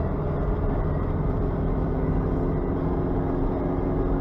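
Steady engine and tyre noise of a vehicle driving along at an even speed, heard from inside its cabin: a constant low hum under road rumble.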